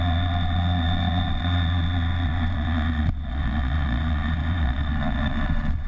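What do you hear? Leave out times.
BMW K75 motorcycle's inline three-cylinder engine running under way, its pitch slowly rising and falling with throttle and speed.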